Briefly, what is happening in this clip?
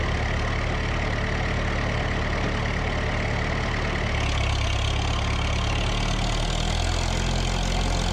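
Case 830 tractor engine running steadily, heard close to its upright exhaust stack while the tractor works with its loader and bale spear.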